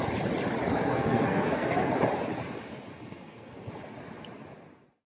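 Ocean surf washing against a rock ledge, a steady rush that fades down over the last few seconds and ends in silence shortly before the end.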